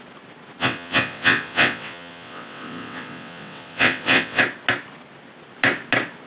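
Ball-peen hammer striking a steel pin punch in quick runs of taps: four, then four more, then two and a last single strike near the end.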